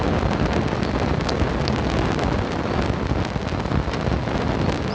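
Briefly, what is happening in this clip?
Wind buffeting the phone's microphone: a steady, gusty rumbling noise.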